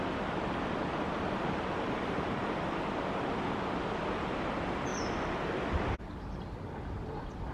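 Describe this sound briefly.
Shallow stream water running steadily.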